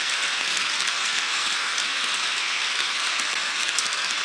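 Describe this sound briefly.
Heavy rain falling steadily in a thunderstorm: a constant hiss with scattered sharp ticks of drops striking close by.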